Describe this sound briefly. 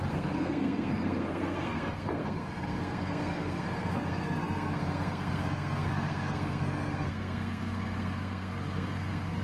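Diesel engine of a crawler excavator running steadily at a constant speed.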